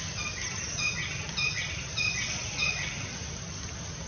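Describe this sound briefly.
Birds calling in the trees.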